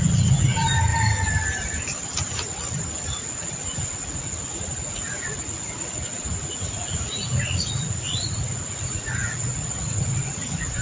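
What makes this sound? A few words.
insect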